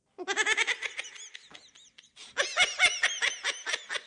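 A woman laughing hard in two bouts of rapid, high-pitched laughs, the first starting about a third of a second in and the second about two and a half seconds in.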